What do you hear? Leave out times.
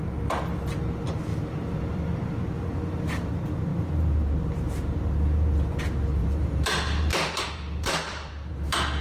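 Metal tools and parts knocking and clanking on a steel workbench: scattered single clanks.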